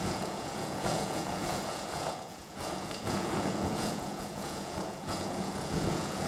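Plastic bag being crumpled and rustled close to a microphone and amplified, a dense crackling noise that dips briefly about two seconds in and cuts off suddenly near the end.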